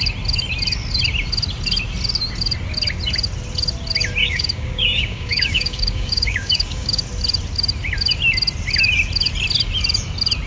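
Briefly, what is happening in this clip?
Nature ambience: insects calling in a rapid, even pulse, with many short, falling bird chirps over it and a low, steady rumble underneath.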